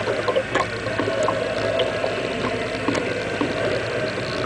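Kayak paddle strokes: the blades dip and pull through the water, with a string of small, irregular splashes and drips close to the bow.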